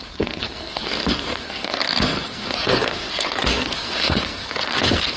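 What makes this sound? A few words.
footsteps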